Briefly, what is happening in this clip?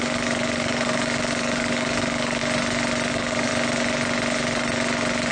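A steady, unchanging drone made of a few held tones over a hiss, with no breaks or events.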